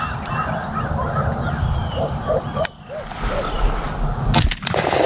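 A crow cawing several times, then two shotgun shots from a Benelli Super Black Eagle III semi-automatic about a second and a half apart in the second half.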